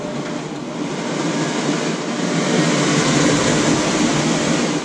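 Stainless-steel under-cabinet range hood exhaust fan running with a loud, even rush of air, growing louder over the first few seconds as the fan speed is stepped up, then switched off near the end.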